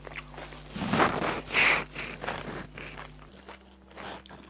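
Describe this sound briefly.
Crisp fried fuchka (pani puri) shells being cracked open and bitten.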